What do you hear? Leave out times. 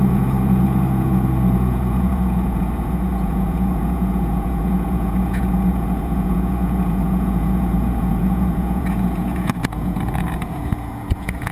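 Single-engine Cessna's piston engine and propeller running steadily in cruise flight, a loud drone whose pitch shifts a little a couple of times.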